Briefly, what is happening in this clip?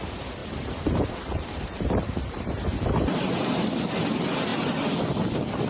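Typhoon-force wind gusting and buffeting the microphone over heavy driven rain, with low rumbling gusts.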